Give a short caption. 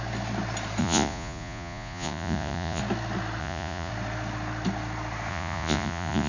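Hitachi Zaxis 48U mini excavator's diesel engine running steadily under load while it digs, with a hydraulic hum that comes and goes as the boom and bucket move. Scattered clanks and knocks from the bucket and arm working the soil.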